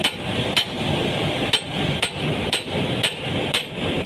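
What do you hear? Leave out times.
Metal hammer blows on a seized bolt in a roto packer's impeller, struck to drive it out.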